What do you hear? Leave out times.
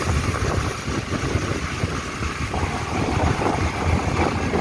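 Wind rushing over the microphone with a motorcycle engine running underneath, at a steady level while riding at road speed.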